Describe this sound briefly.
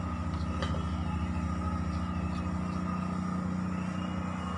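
A motor running steadily.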